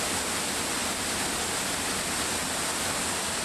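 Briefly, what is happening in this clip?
Waterfall cascading over rock ledges into a pool: a steady, even rush of falling water, bright and hissy, that does not change.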